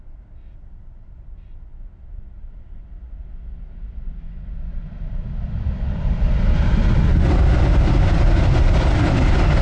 ICE station, Limburg an der Lahn, Deutschland - high speed train
quiet station ambiance, then a ICE3 train rushes through at high speed
(Sony PCM D50, Primo EM172)
18 July 2017, 11:30